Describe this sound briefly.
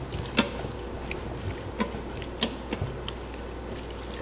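Wooden spoon stirring chopped collard greens and water in a stainless steel Instant Pot insert, the spoon knocking lightly against the pot a handful of times.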